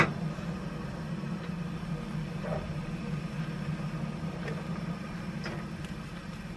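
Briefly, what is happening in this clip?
A pot of broth boiling on a gas stove, with a steady low hum under the bubbling.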